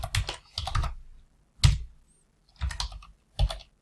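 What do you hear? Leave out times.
Computer keyboard keys clicking in quick, irregular clusters with short pauses between them: keystrokes and shortcut combinations entered while working an Excel spreadsheet.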